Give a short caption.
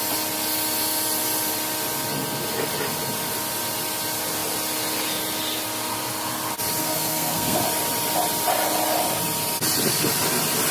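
Water jetting from a hand-held hose spray gun onto a car's body, rinsing off shampoo suds.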